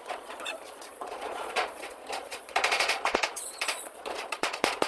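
Claw hammer tapping rapidly and lightly on a small fastener held against painted steel wall flashing. The taps come in several short quick runs, the busiest about three seconds in and near the end.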